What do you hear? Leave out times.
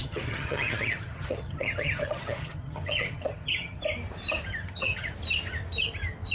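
Roosters crowing.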